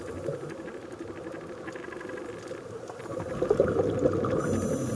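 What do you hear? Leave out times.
Scuba regulator breathing recorded underwater.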